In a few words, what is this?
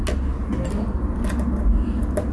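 tweezers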